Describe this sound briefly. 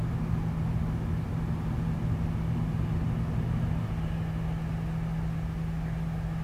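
Steady low city background rumble heard through a window, with a constant low hum running under it.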